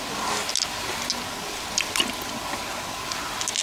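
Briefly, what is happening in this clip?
Close-up handling of an opened freshwater mussel and loose pearls.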